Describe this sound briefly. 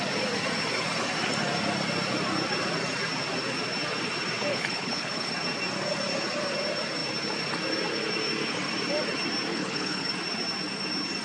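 Steady outdoor background noise with a high, even whine running through it, and faint distant voices.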